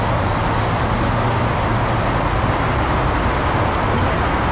馬山, Jinsha Township - Forest and Wind
Forest and Wind, next to the parking
Zoom H2n MS+XY
金門縣 (Kinmen), 福建省, Mainland - Taiwan Border